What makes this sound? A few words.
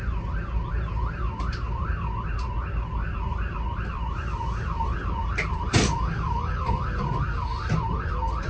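siren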